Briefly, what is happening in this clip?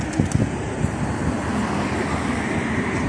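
A large flock of feral pigeons cooing as they feed, with scattered light clicks, over a steady bed of street traffic noise.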